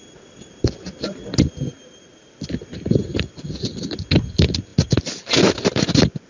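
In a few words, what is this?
handling noise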